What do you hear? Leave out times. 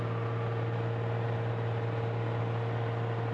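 Cessna 182S's Lycoming IO-540 six-cylinder engine and propeller running at cruise power, about 2300 rpm, heard as a steady drone inside the cockpit.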